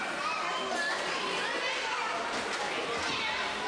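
Many young children playing, their voices overlapping in a steady din of shouts and chatter.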